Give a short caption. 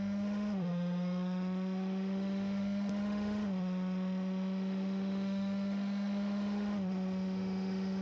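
Wolf GB08 prototype race car's engine heard onboard, pulling hard with its note climbing slowly through the gears.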